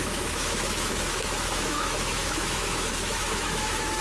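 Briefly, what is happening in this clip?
Steady rush of running water, like a stream or small waterfall.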